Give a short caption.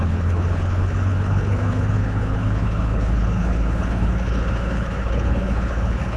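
Old forklift's engine running steadily as the machine drives.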